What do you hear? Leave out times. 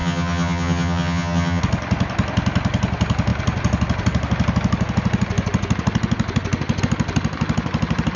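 Air-cooled single-cylinder Kohler engine on a Howard Gem rotovator, running at a steady, slow firing beat.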